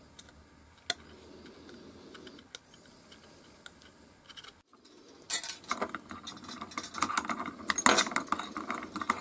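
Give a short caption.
Small metal parts of a gramophone soundbox being handled and worked by hand: light clicks, taps and scraping of the aluminium diaphragm, needle bar and tools.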